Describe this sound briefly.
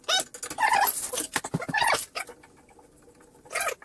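Hand tools clicking and clattering in quick, irregular succession while coilover shock absorbers are fitted.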